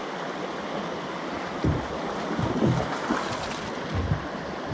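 Shallow creek running over rocks, a steady rush of water, with a few low thumps on the microphone about two, three and four seconds in.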